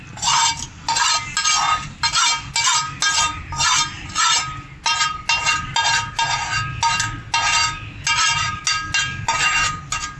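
Metal spoon scraping and clinking against a metal pan in quick repeated strokes, about three a second, each with a short ringing tone: the fried tempering being scraped out of its pan into the sambar.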